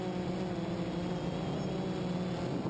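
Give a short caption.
DJI Phantom 2 quadcopter's four electric motors and propellers humming steadily, heard from the camera mounted on the drone itself. The pitch drifts up and down as the drone manoeuvres, with a couple of rushes of air noise.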